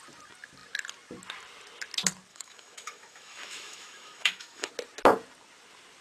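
A few irregular sharp clicks and knocks, the loudest a heavier thump about five seconds in.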